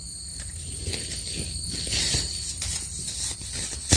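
Hand scraping and digging in loose, sandy soil to pull up a termite mushroom, a soft crumbly scratching with scattered small clicks. Two sharp knocks near the end are the loudest sounds.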